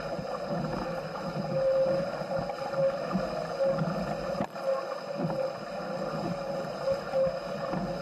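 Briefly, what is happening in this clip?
Water rushing and gurgling along the hull of a Musto Skiff sailing dinghy under way, a steady loud rush with a few brief louder splashes.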